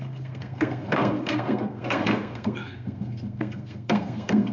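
Plastic windshield cowl panel of a BMW F30 being pulled loose and lifted out: its retaining clips snap free and the hard plastic panel knocks and scrapes against the body, in a string of irregular sharp clicks and clunks.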